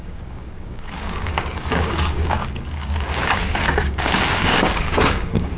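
Clear plastic packaging crinkling as it is handled, with sharp crackles starting about half a second in and loudest in the second half.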